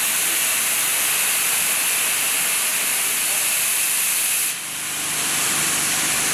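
Л-class steam locomotive standing at the platform and venting steam in a loud, steady hiss. The hiss drops off about four and a half seconds in and builds back up over the next second.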